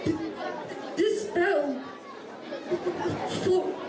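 Speech only: people talking, with background chatter.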